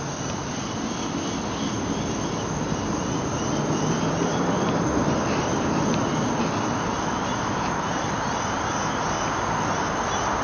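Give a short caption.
Steady high-pitched drone of an insect chorus over a soft background hiss.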